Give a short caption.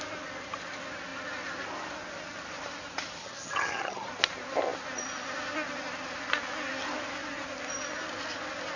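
Insects buzzing steadily in a forest chorus.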